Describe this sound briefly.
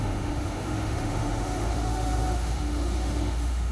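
XCMG LW500FV wheel loader's diesel engine running steadily under load as it pushes and scoops earth with its bucket, with a heavy dump truck's engine alongside.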